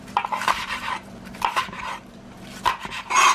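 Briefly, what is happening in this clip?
Chef's knife chopping green onions on a cutting board: a few scattered knocks of the blade on the board.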